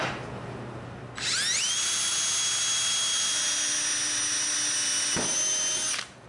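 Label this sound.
drill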